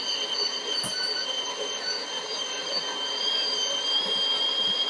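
De'Longhi La Specialista Prestigio's built-in burr grinder running, grinding beans straight into the locked-in portafilter: a steady high whine over a grinding hiss. The machine's noise is partly muffled by the microphone's noise cancelling.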